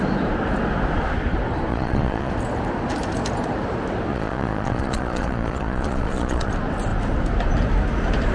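Steady wind rush and road noise while riding an electric bike through city traffic, with light rattling clicks in the middle; the rush grows a little louder near the end.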